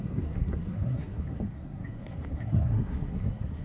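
Low, steady rumble of a car driving in the rain, heard from inside the cabin: road and wind noise, with a few faint scattered ticks.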